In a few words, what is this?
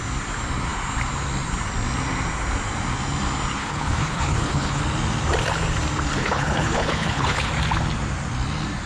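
fish splash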